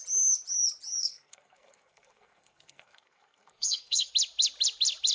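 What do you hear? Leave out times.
Bar-winged prinia (ciblek) calling, in a recording presented as a female calling to males.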